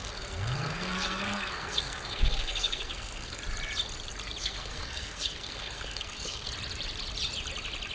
Vinarje, Maribor - chainsaw at work
changed position... now the chainsaw is working, dominating the village's soundscape.